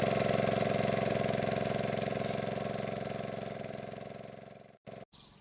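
Small engine-driven water pump running steadily as it drains a pond, fading out about four and a half seconds in. After a short gap, a few bird chirps near the end.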